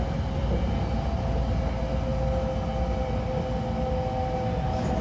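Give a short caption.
Hankyu 9000 series electric train running, heard from on board: a steady rumble of wheels on rail under the whine of its Toshiba IGBT inverter and traction motors, the whine's pitch sinking slowly as the train eases off speed.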